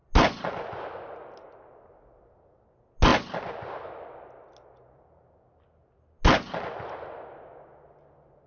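Three single shots from a Ruger SP101 Match Champion .357 Magnum revolver, about three seconds apart. Each is a sharp crack followed by a long fading echo.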